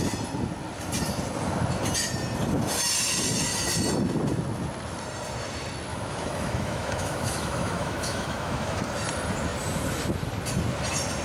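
Freight train's tank cars and covered hopper cars rolling past close by: a steady rumble and clatter of steel wheels on rail, broken several times by brief high-pitched wheel squeal.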